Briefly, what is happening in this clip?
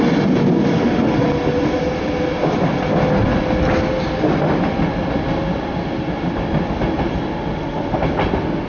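ETR 470 Pendolino tilting electric train pulling out of a station and passing close by, its wheels running over the rails with wavering squeal tones.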